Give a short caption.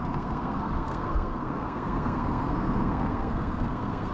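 Steady wet-road noise heard from a moving e-bike in the rain: tyres hissing over wet pavement and car traffic passing on the wet road.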